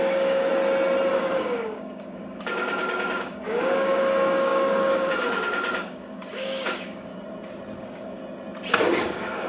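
Small electric gearmotors of a 1/16 Tongde M60A3 RC tank whining as the turret traverses and the gun barrel elevates, in runs of a second or two that each rise in and fall away, twice long and once briefly, with a buzzier run between. A sharp knock near the end.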